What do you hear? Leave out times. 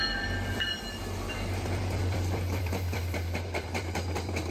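MBTA diesel-hauled commuter train passing.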